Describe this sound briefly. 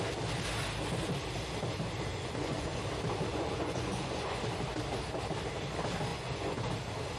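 A train running along the track: a steady, continuous rumble and rattle of its wheels on the rails.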